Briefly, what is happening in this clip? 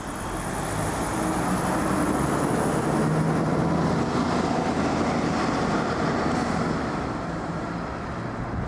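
City-centre road traffic: engines and tyres of passing cars and buses, with no siren.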